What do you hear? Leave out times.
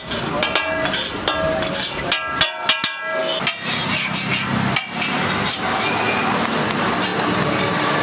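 Metal spatula clanking and scraping against a flat iron griddle and a steel plate, in clusters of sharp knocks.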